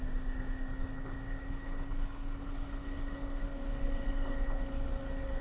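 Model airplane's motor droning in flight as one steady tone that rises slightly in pitch, with a low rumble underneath.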